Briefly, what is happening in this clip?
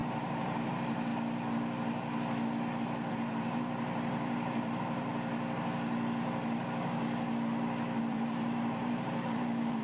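Car engine running loudly at a steady, held speed. It starts suddenly and keeps an even tone throughout.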